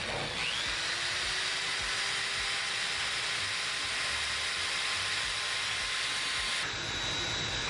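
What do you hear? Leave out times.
Handheld corded electric drill running with a steady motor whine and rush.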